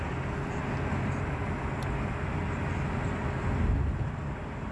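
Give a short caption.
Steady road noise of a moving car: a low tyre and engine rumble with no breaks, heard from inside the vehicle.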